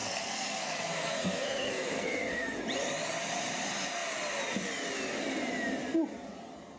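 Bolde Super Hoover Turbo handheld vacuum cleaner, freshly repaired, running at full suction on a denim cloth, its whine sliding down in pitch twice. About six seconds in there is a click, and the motor winds down.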